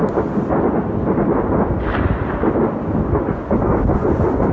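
Many distant fireworks and firecrackers going off across a city at once, their bangs and pops merging into a continuous rumbling crackle.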